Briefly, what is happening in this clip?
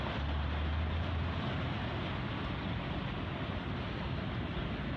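Steady outdoor noise of wind and distant city traffic.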